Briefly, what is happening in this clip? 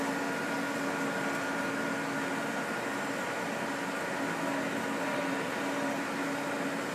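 Steady hum of a large Tacchi CNC lathe standing powered up, with two constant tones over a faint whir.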